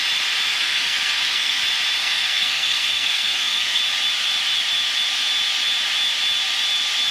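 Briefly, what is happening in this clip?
Steady in-cockpit noise of a Blue Angels F/A-18 jet landing and rolling out on the runway: a continuous hiss with a high steady whine.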